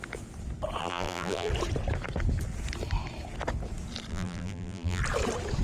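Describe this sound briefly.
Handling noise of a striped bass being lifted from the water by hand and carried up a concrete canal bank: scattered clicks, knocks and footsteps.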